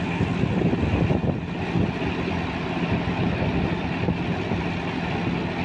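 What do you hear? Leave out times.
Tractor-powered wheat thresher running: the tractor's diesel engine under steady load driving the thresher's belts and pulleys, with a continuous mechanical hum and whir.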